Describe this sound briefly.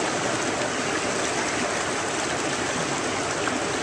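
Steady rushing of a fast-flowing river, an even wash of water noise with no breaks.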